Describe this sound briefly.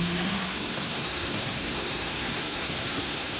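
CNC lathe machining a Delrin AF plastic bushing: a steady hiss of the spinning spindle and coolant spray.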